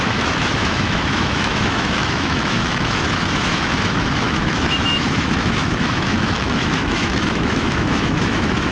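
Steady rushing wind on the microphone of a moving motorcycle, with road noise mixed in.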